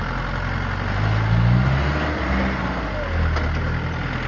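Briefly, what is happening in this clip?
Land Rover 110 County's V8 engine working at low revs as the 4x4 crawls over rock, its pitch rising and falling with the throttle.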